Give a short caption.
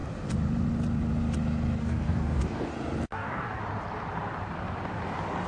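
Road and engine noise inside a moving car's cabin.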